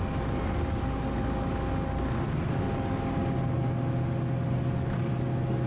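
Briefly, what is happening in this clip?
Interior of a 2010 NABI 40-SFW transit bus cruising at highway speed, heard from the rear seats: its Cummins ISL9 inline-six diesel runs steadily under tyre and road noise, with a steady whine over the drone. A few sharp rattles or clicks come through now and then.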